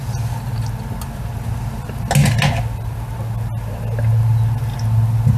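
Two short knocks about two seconds in, then quiet drinking from a ceramic mug as a protein shake made with leftover cereal milk is drunk, over a low steady hum.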